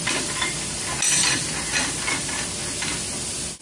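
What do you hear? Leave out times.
Metal bolts, brackets and a wrench clinking and clattering against a metal pump housing as bolts are fitted and snugged hand tight. The clinks come in scattered clusters.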